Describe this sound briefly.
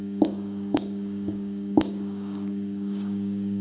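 Spot welder built from a microwave oven transformer humming steadily while energised, with a sharp snap each time its copper electrodes weld a metal strip onto a lithium-ion cell, about six welds at uneven intervals.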